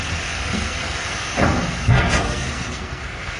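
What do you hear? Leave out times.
Caterpillar 725C articulated dump truck's diesel engine running.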